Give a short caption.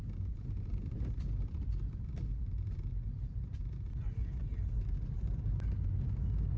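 Road and engine noise inside a moving car's cabin.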